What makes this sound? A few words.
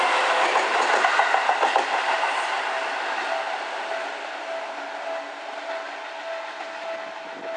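electric train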